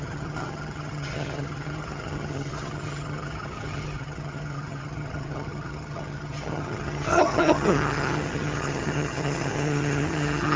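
Goods truck's diesel engine running at low speed while manoeuvring. About seven seconds in comes a brief loud burst that falls in pitch, after which the engine grows louder and rises in pitch.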